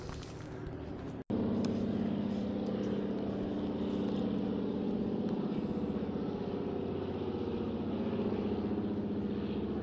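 Steady motor hum made of a dense stack of tones, cutting in abruptly about a second in and cutting off just as abruptly near the end; before it, faint outdoor ambience.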